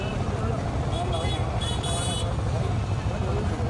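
Outdoor crowd ambience: faint background voices over a steady low rumble.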